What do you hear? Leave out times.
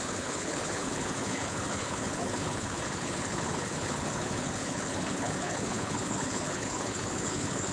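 Terex backhoe loader's diesel engine running steadily as the machine digs a trench, its level even throughout.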